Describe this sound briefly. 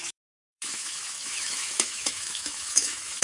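Sliced mahua fruit sizzling as it fries in hot oil in a steel kadai, with a metal spatula scraping and clicking against the pan as it is stirred.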